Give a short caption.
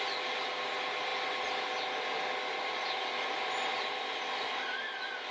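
Steady machinery drone with a constant hum running through it, and faint short high chirps above it.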